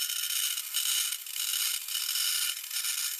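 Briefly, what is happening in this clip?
Benchtop bandsaw running and cutting a thin wooden board along a curved line: a steady high whine with a continuous rasping cut.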